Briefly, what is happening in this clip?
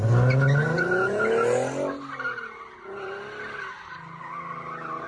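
2004 Infiniti G35 coupe's 3.5-litre V6 revving hard while the car slides with its rear tyres spinning and squealing on a wet road.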